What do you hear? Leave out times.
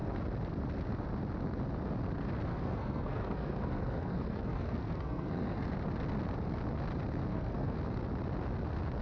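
KTM 1290 Super Adventure R's V-twin engine pulling the motorcycle up to highway speed, with heavy wind rushing over the handlebar-mounted microphone.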